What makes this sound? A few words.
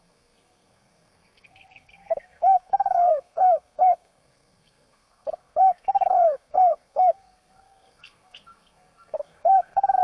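dove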